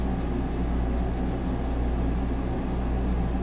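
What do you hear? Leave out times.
Air conditioner running with a steady hum and hiss.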